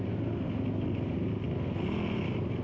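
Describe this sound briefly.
Sport ATV's 450cc single-cylinder four-stroke engine racing, heard from its own handlebars.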